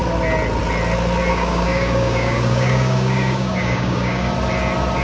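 A JCB 3DX backhoe loader's diesel engine runs while its pitch shifts as the machine works. A reversing alarm beeps steadily about twice a second.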